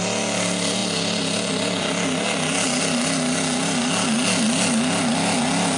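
Duramax V8 turbo-diesel pickup engine running hard under full load while pulling a weight sled. Steady at first, then from about halfway the revs surge up and down a couple of times a second.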